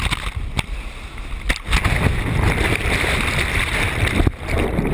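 Whitewater of a big river-rapid hole crashing over an inflatable raft: a loud, churning rush of water with sharp knocks and splashes hitting the camera. About two seconds in the water noise thickens as the raft is buried in the hole.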